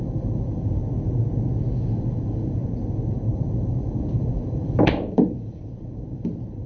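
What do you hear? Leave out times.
Billiard balls on a boccette table: a few light clicks as balls are set down on the cloth.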